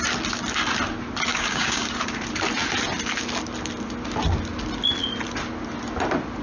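Aluminium foil crinkling as it is scrunched and twisted around a potato, then two dull knocks a couple of seconds apart in the second half.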